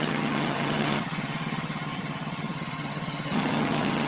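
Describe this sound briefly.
Woodland Mills HM126 portable bandsaw sawmill running, its small gas engine driving the band blade through a green pine log.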